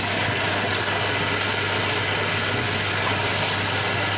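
Steady soft sizzling of onion, pumpkin and apple in hot oil in a stainless steel pan, with a few faint ticks as raw marinated chicken wings are laid on top.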